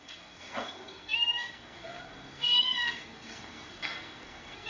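Domestic cat meowing: two drawn-out meows about a second apart, then a short one near the end.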